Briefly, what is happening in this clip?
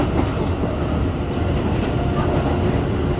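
A Kintetsu electric express train running, heard from inside the passenger car: a steady rumble of wheels on rail.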